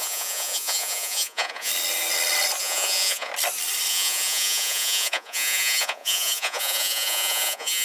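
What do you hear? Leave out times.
Wire wheel in a cordless drill scrubbing old RTV gasket sealant off the flange of a steel differential cover.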